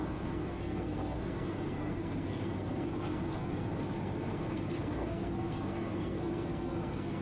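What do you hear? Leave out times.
Cab-view running sound of a JR Shikoku diesel railcar under way on the Dosan Line: the engine drone and the wheels on the track.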